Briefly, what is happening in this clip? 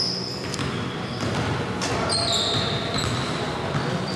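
A basketball bounces with irregular thuds on a hardwood gym floor, among short high squeaks of sneakers on the court, echoing in a large hall.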